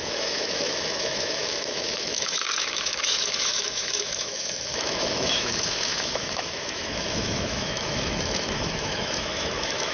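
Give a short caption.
Fish fillets frying in oil in a pan on a gas camp stove: a steady sizzle and crackle over the burner's running hiss.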